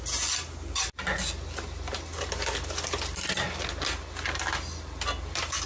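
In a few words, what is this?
spoon on pan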